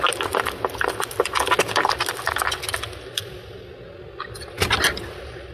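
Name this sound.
sauce pouch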